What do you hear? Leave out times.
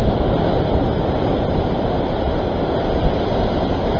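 Sea surf washing and surging against coastal rocks, a steady rushing noise that swells and eases gently. Wind on the microphone adds a low rumble.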